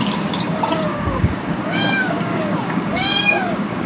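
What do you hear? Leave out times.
Kittens meowing: a few faint short mews.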